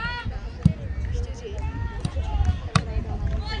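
A football kicked twice, two sharp thuds about two seconds apart, the second the louder. Young players' voices call out around them.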